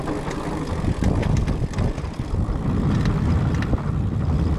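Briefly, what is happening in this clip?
Wind buffeting the microphone of a handlebar-mounted camera on a mountain bike, with tyre rumble and frequent clicks and rattles from the bike over bumps on a dirt trail.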